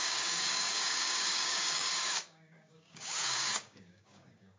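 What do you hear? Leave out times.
Power drill with a thin twist bit boring into plywood.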